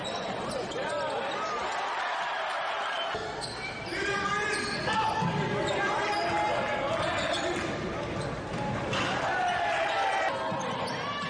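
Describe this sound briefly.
Basketball game play in a large gym: a ball bouncing on the hardwood court, with people's voices in the hall.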